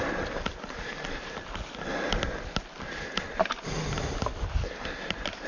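A mountain-bike rider breathing hard, about one breath a second, with small clicks and rattles from the moving bike.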